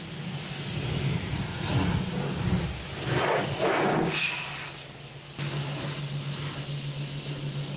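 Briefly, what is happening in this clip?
High-pressure car-wash lance spraying water onto the car, heard from inside the cabin: a steady hiss over a low hum.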